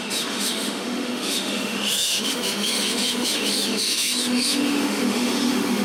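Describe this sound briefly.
Rose-ringed parakeets calling.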